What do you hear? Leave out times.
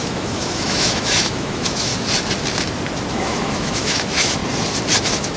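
A cotton shop rag wiping the oily shaft and turbine wheel of a dismantled turbocharger: an irregular scratchy rubbing in short strokes.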